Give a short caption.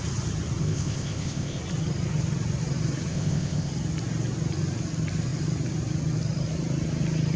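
A motor vehicle's engine running steadily.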